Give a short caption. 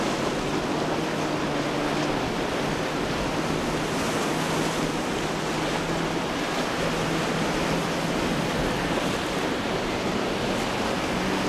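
Rough surf and choppy waves breaking, with wind buffeting the microphone.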